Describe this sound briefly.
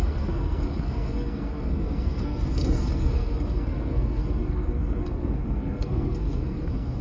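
Car driving slowly, heard from inside the cabin: a steady low rumble of engine and road noise.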